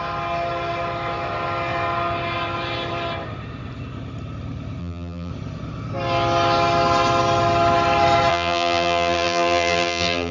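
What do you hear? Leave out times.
Horn of Union Pacific GE C44AC diesel locomotive 6243 sounding a series of long blasts, one short blast and a final long blast, as it nears a road grade crossing. The locomotive's engine rumbles underneath. The horn's pitch falls during the third blast as the locomotive passes, and after the last blast the autorack cars roll by with steady rail noise.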